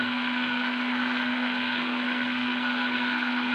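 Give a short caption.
Countertop jug blender running steadily at one speed, whipping eggs in the jar; its motor gives a constant hum with a steady pitch.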